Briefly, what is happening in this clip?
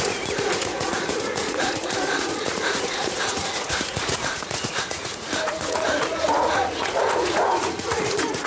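Footsteps of several children running, a quick run of knocks.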